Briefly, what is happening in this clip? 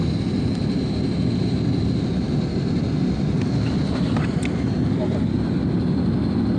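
Cabin noise inside an Airbus A330-900neo on final approach: a steady rush of airflow and engine rumble from its Rolls-Royce Trent 7000 engines.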